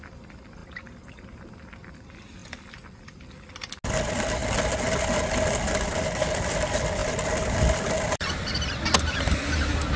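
A pot of ramen boiling faintly on a portable gas burner. Then, about three and a half seconds in, the sound cuts to a coffee grinder grinding beans, much louder and steady, with a dense crackle and a held tone.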